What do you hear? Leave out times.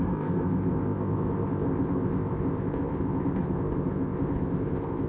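Steady cabin drone of an Airbus A320-200 in flight, heard from a window seat: continuous engine and airflow noise with a faint held tone running through it.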